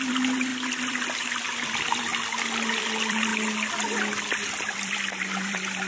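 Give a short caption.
Shallow stream trickling over rocks: a steady rushing hiss with scattered small clicks.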